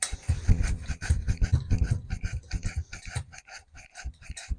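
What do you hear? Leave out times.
Hand brayer rolled back and forth over a thin film of acrylic paint on a gel printing plate.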